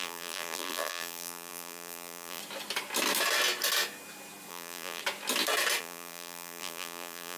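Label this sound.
coins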